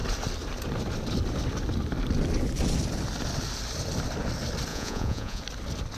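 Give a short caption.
Wind buffeting the microphone over the rumble and rattle of a mountain bike descending a wet, muddy trail, its tyres running through slippery mud.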